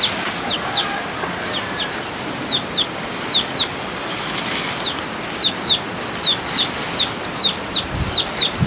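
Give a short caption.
Chicks peeping.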